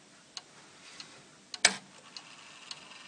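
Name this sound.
chiming clock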